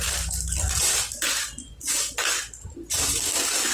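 Dry, crumbly pellet-based carp bait mix being scooped by hand from a plastic tray into a small plastic bag: gritty crunching and rustling of the grains against the bag in about half a dozen short scoops.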